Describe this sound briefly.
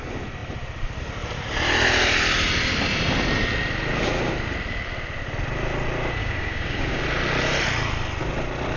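Motorcycle engine running while riding, with road and wind noise, rising in pitch a few times as the throttle opens.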